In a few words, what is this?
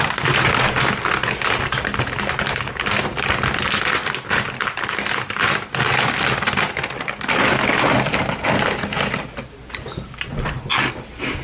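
snack bag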